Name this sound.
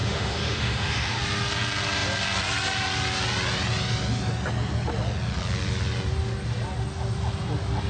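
RC helicopter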